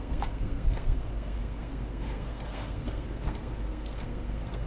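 Scattered light clicks of a computer keyboard and mouse, a few at a time at irregular intervals, while a 3D viewport is navigated.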